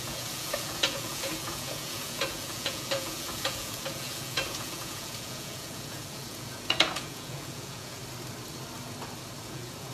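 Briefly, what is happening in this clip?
Onions sautéing in oil in a stainless steel pot, a steady sizzle.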